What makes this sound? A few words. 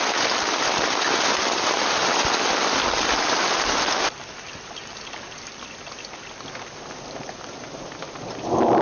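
thunderstorm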